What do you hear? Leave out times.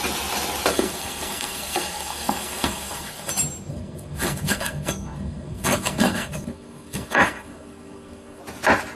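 Battered eggplant slices frying in oil in a nonstick pan.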